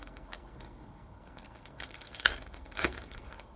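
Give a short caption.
Foil trading-card pack wrappers being torn open and crinkled, one pack after another.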